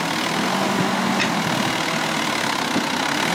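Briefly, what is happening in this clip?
L&T Case 851 backhoe loader's diesel engine running under working load as the backhoe digs rubble, its note rising and falling with the hydraulics. A few sharp knocks of the bucket against rubble stand out above it.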